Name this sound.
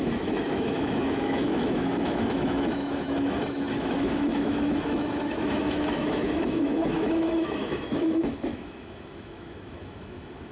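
train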